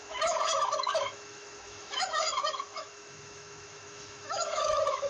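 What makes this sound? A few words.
turkey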